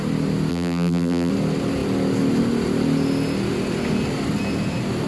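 City bus engine running at a steady idle close by: a loud, even low hum that holds one pitch.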